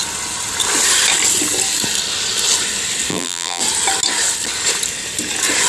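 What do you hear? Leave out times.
Chicken pieces sizzling as they are fried in oil and masala in an open aluminium pressure cooker.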